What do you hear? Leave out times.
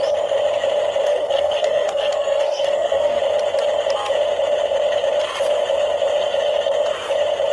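Small electric gear motors of a Huina RC excavator whirring steadily as the arm and bucket move, with several brief pauses where one movement stops and the next begins.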